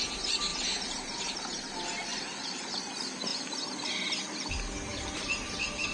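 Many small birds chirping and twittering over a steady outdoor hiss, with a low rumble starting about four and a half seconds in.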